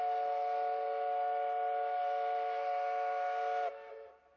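Paddle steamer's steam whistle sounding a steady chord of several notes. It cuts off about four seconds in and dies away in a short fading echo.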